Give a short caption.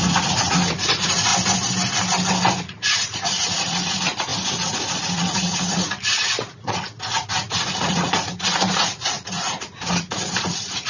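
A power tool running in spells: a steady hiss over a low motor hum, broken by many short stops.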